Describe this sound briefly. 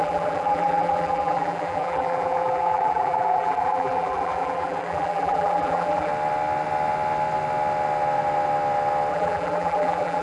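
O.S. FT-120 Gemini II four-stroke twin-cylinder glow engine running in flight on a large RC model airplane, heard from a camera on board.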